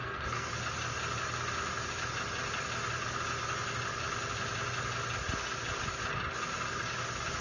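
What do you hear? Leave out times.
Air tool working on an alloy wheel.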